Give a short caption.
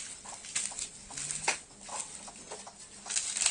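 Ceramic wall tiles being tapped into their mortar bed with a trowel: short clusters of quick light knocks, with single knocks in between.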